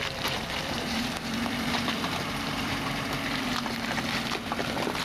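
Lada Niva's four-cylinder petrol engine idling steadily, with scattered light clicks and knocks.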